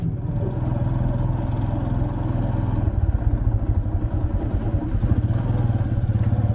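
A small engine running steadily close by, a low even engine note with rapid pulsing that grows slightly more uneven partway through.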